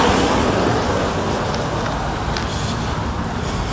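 Road traffic on a busy multi-lane highway: a steady rush of tyres and engines, loudest at the start as a vehicle goes by and then easing off.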